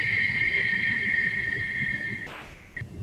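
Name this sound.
breath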